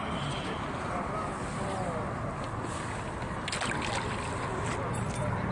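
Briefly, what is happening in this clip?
A hooked carp thrashing at the surface near the bank.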